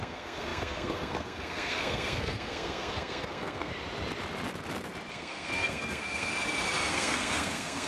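Engines of an easyJet Airbus A320-family airliner on final approach, a steady jet roar with a high thin whine that comes through twice, the second time for a couple of seconds. Strong gusts buffet the microphone throughout.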